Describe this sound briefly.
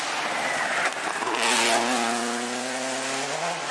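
Rally car engines at full throttle on a tarmac stage, revving hard and climbing in pitch gear after gear, each rise broken off by a quick shift, as cars pass by and pull away.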